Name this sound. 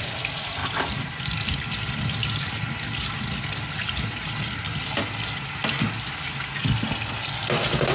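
running water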